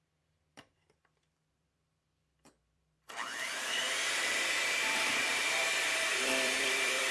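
Electric hand mixer switched on about two and a half seconds in, its motor whining up in pitch to speed and then running steadily at medium speed, the beaters whisking warmed whole eggs and sugar into foam. A few faint clicks come before it starts.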